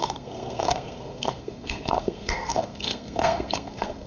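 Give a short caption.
Close-up chewing of a piece of steamed cuttlefish mouth, a firm part: irregular small crunching clicks.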